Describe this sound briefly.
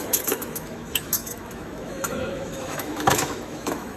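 Canteen servery clatter: scattered clinks and knocks of trays, crockery and serving utensils.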